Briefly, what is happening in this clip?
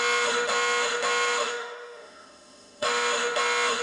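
Original fire alarm of a 1929 school sounding in a coded pattern.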